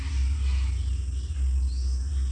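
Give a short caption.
Steady low hum.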